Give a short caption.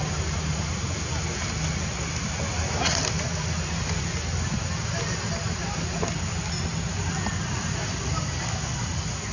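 Steady outdoor background noise: a low rumble under a high, even hiss.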